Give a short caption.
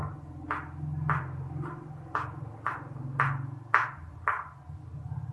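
A knife cutting through onions.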